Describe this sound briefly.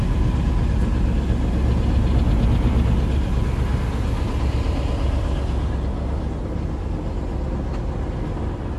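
Steady low rumble of a houseboat's engine running, heard from inside the cabin.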